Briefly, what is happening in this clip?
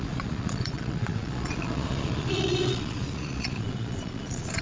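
Scattered metal clicks and knocks from a Suzuki Swift ignition lock and steering-lock housing being handled.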